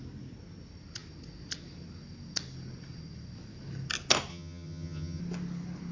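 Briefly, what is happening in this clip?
Scattered clicks and taps from a black domestic sewing machine and its table as fabric is handled and positioned under the presser foot.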